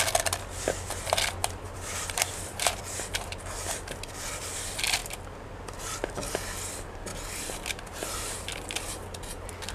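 Light hand-handling sounds of repotting work: irregular small clicks, crackles and scrapes, a few sharper ticks, over a faint steady low hum.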